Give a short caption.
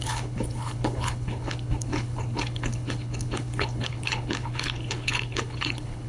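Close-miked chewing of thick protein cookies: soft crunches and wet mouth clicks come in irregular clusters, with a low steady hum running underneath.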